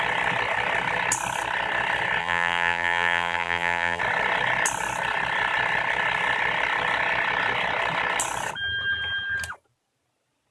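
DIY needle seeder running: its small vacuum pumps, vibrating seed-tray motor and stepper motors make a steady mechanical noise, broken by a short hiss of air about every three and a half seconds as the three-way valves switch to blow the seeds off the needles. The noise changes briefly and cuts off about nine seconds in as the machine stops.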